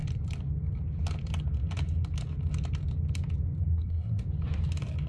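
Irregular light clicks and crackles of fingers picking and pressing at a sealed blind-bag packet, over a steady low hum.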